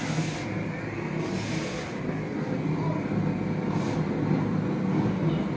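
Gas torch flame burning steadily as it heats the bent lip of a car wheel rim to straighten a dent, with a few brief sharper hisses.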